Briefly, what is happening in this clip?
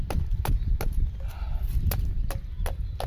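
Small hatchet splitting thin sticks of firewood into kindling: repeated sharp knocks and cracks of the blade on wood at irregular intervals, over a steady low rumble.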